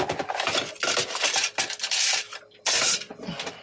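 Rustling and scraping as things are handled close to the microphone, in a quick run of noisy bursts that are loudest about two and three seconds in.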